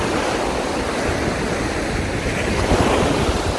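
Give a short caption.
Surf breaking and washing up the beach.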